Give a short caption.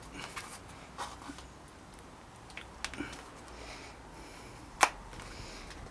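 Panaracer knobbly mountain-bike tyre being worked onto the rim by hand: rubber rubbing against the rim, with a few sharp snaps as the bead is pushed over the rim edge.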